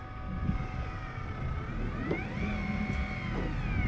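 Electric fishing reel's motor whining as it winds line in, its pitch slowly rising and falling in long swells as the load on the line changes.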